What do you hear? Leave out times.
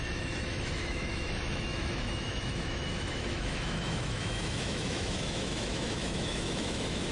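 Airliner jet engines spooling up for takeoff, heard from inside the cabin: a steady roar with whining tones that rise in pitch and grow louder.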